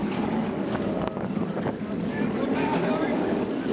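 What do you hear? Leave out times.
Kumba steel roller coaster train running fast along its track: a steady loud roar of wheels on rail and wind on the microphone, with riders yelling now and then.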